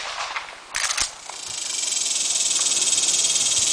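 Two sharp clicks about a second in, then a high, fast-pulsing insect buzz that swells up and holds.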